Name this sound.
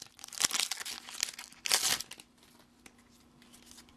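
booster pack wrapper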